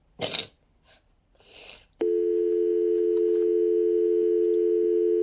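Telephone dial tone: a steady, loud two-note hum that comes in about two seconds in. It is preceded by a brief loud noise about half a second in.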